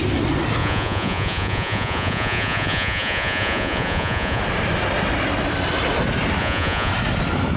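Gulfstream G650 business jet landing, with the steady sound of its twin Rolls-Royce BR725 turbofan engines as it touches down and rolls out on the runway.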